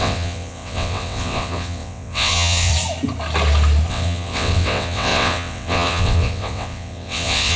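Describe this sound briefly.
Timberjack forestry harvester at work.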